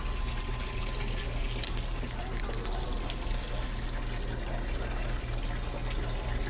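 Steady rush of running water splashing into an open koi vat, over a steady low hum.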